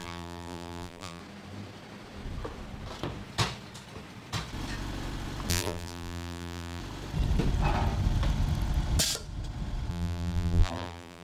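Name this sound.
machine motor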